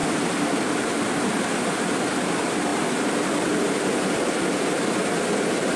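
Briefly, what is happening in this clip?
Automatic car wash tunnel equipment running: a loud, steady rushing noise with a faint hum underneath.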